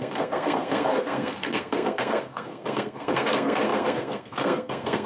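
Toy packaging being handled and opened: irregular crinkling, rustling and small clicks of plastic and cardboard.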